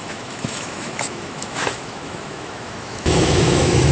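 A few faint clicks and rustles of handling. About three seconds in, the sound cuts abruptly to the steady low drone of a pickup truck running, heard inside the cab.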